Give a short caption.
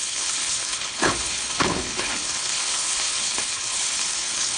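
Chopped collard greens and onions sizzling in hot olive oil in a skillet, with a steady hiss. A metal slotted spoon clinks and scrapes against the pan now and then as the greens are turned.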